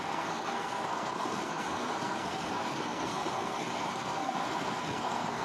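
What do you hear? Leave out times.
Steady road noise inside a moving car's cabin on a freeway: tyres on the pavement and the hum of wind and traffic, even and unbroken.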